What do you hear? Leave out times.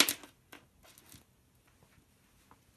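A kitten scuffling and pouncing on a rug and against a shoe.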